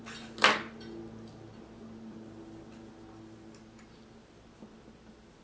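Small plastic graphics card fan and tools being handled by hand: one sharp click about half a second in, then a few faint ticks, over a faint steady hum.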